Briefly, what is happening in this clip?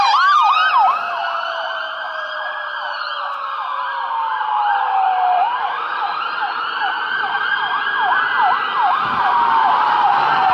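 Sirens of a fire ladder truck and an ambulance responding to a call, several overlapping.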